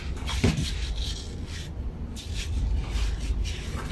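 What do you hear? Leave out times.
Knife peeling a mango: repeated short scraping strokes of the blade against the skin and flesh.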